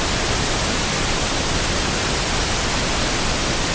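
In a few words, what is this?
noise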